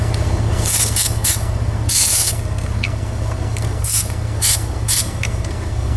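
Aerosol can of white lithium grease sprayed in about seven short hissing bursts, one longer than the rest, onto a corroded trailer jack pin to free it.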